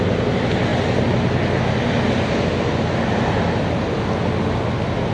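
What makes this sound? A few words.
traffic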